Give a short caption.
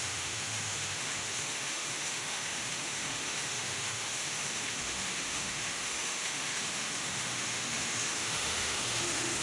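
Heavy rain falling on a paved street, a loud steady hiss.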